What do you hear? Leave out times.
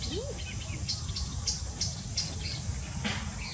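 Small birds chirping in scattered short, high calls over a steady low rumble.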